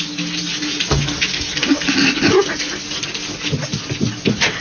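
A husky-type dog making short vocal sounds, loudest about two and a half seconds in, with scattered small clicks and knocks around it.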